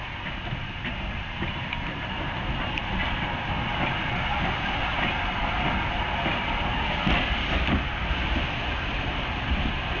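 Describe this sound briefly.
S&DJR 7F 2-8-0 steam locomotive 53809 running slowly tender-first along the track, its wheels clicking over the rail joints. The rumble grows louder as it draws near and passes close by.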